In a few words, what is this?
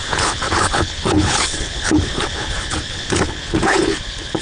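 cleaver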